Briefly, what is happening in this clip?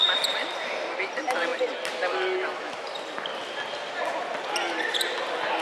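Indoor basketball game: a basketball bouncing on a hardwood court amid the voices of players and spectators, echoing in a large hall, with many short sharp knocks throughout.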